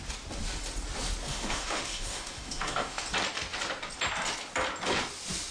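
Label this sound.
dog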